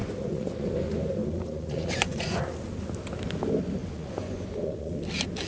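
Hand pruning shears snipping grapevine canes: a few short, sharp clicks about two seconds in and again near the end, over steady low background noise.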